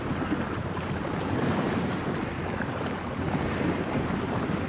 waves of Nida, water on breaker #1
waves of Nida water sounds